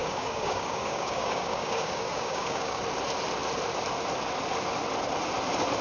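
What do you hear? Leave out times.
Vintage tractor towing a trailed combine harvester through standing wheat: the tractor engine and the combine's machinery run steadily together, growing gradually louder as the machine comes close.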